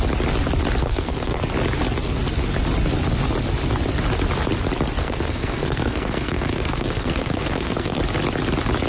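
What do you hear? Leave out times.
Heavy rain falling steadily on a paved path and lawn, a dense even hiss of drops.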